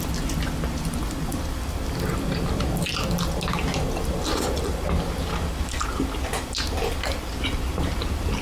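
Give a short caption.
A person chewing a mouthful of seafood close to the microphone: scattered small clicks and wet chewing noises over a low steady hum.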